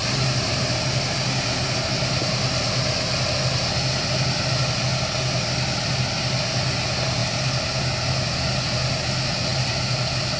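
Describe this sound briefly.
Steady drone of a tractor pulling a Munckhof three-row air-blast sprayer, with the engine and sprayer fan running at constant speed under a steady hiss.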